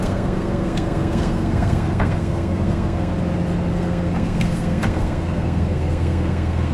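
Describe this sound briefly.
Steady engine and road hum heard from inside a moving vehicle's cabin.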